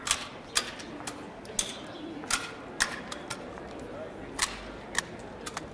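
Hard-soled leather boots striking cobblestones: sharp, loud clicks about two a second, uneven, like a few people walking close by.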